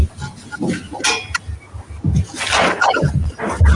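Handling noises from the draw table: a few dull knocks and two short rustles as the draw gets under way.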